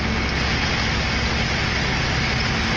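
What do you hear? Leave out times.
A car ferry's engines running steadily under a loud, even rush of water and broken ice churning along the hull.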